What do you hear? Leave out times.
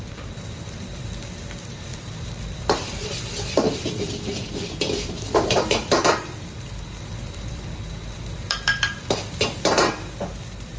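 A gas wok burner runs with a steady low rush. Three bouts of a metal ladle scraping and knocking against an iron wok break in as egg fried rice is stir-fried.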